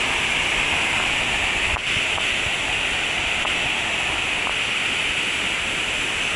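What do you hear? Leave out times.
A tall waterfall crashing down a rock face into a pool: a steady, unbroken rush of falling water.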